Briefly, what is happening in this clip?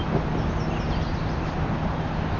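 River water rushing steadily.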